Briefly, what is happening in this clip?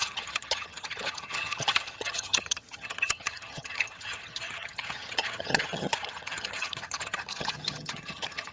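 Dogs eating wet chunky stew from a metal bowl: a quick, continuous run of smacking, chewing and licking sounds, with small clinks against the bowl.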